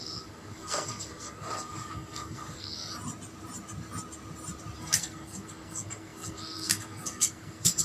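Large fabric scissors snipping through a strip of cotton cloth, with soft rustling of the fabric as it is handled. A few sharp clicks stand out in the second half.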